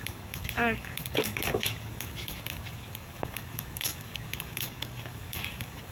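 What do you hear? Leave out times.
Wood campfire crackling, with sharp, irregular pops scattered all through.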